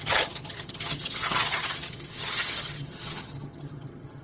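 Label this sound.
card pack wrapper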